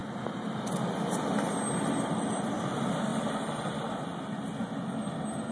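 A sport utility vehicle drives past close by, its engine and tyre noise swelling about half a second in, holding, then fading as it moves off.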